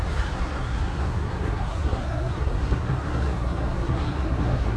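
Steady low rumble of background noise, with faint voices in the background.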